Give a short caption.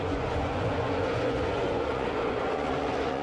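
A field of V8 dirt-track modified race cars running at speed around the oval, many engines blending into one steady, loud, continuous sound.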